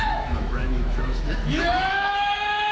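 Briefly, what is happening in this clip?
A person's voice calling out over a bar's background noise.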